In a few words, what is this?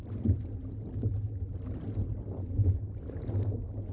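kayak paddling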